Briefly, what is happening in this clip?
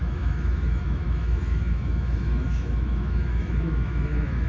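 Electric dog grooming clippers running with a steady hum.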